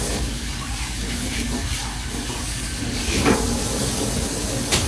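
A steady hiss of background noise, with two short sharp clicks near the end.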